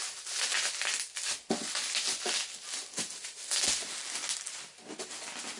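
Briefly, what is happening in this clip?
Plastic bubble wrap crinkling and rustling as it is pulled off and pushed aside, with irregular crackles throughout.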